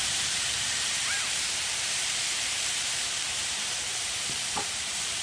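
Diced ham sizzling on a hot Blackstone flat-top griddle: a steady frying hiss.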